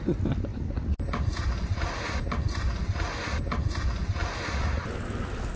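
Wind buffeting the microphone over water splashing as a rider tumbles off an electric hydrofoil board (e-foil).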